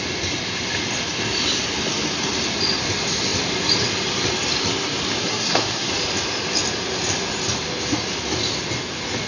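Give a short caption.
Passenger coaches of a departing train rolling past, wheels clacking over the rail joints and getting gradually louder as the train gathers speed.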